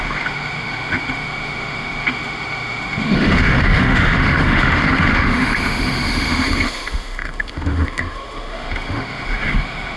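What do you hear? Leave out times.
Scuba regulator heard underwater.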